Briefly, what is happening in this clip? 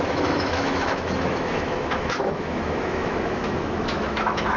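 Heavy machinery running steadily.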